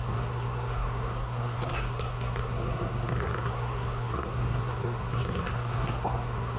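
Long-haired calico cat purring steadily close to the microphone, with a few light clicks about one and a half seconds in.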